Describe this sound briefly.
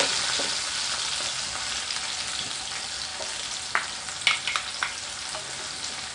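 Sliced garlic and ginger sizzling in hot oil in a metal kadai, a steady frying hiss that eases slowly.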